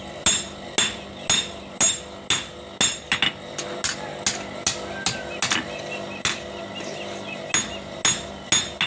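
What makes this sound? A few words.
hammer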